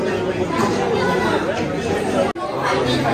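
Many voices talking at once in a large indoor hall, with a brief dropout about two and a half seconds in.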